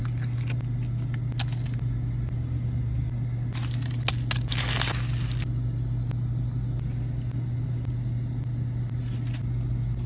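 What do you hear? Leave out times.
Steady low rumble of a car's running engine heard inside the cabin.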